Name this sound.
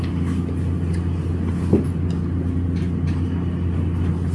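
room tone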